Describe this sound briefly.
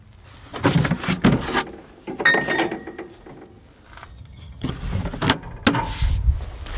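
Sliding door of a 1991 Volkswagen Westfalia van being opened.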